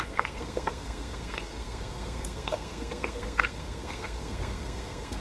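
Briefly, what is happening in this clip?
Chewing a macaron with the mouth closed: scattered soft clicks and smacks of the jaw and lips, over a faint steady hum.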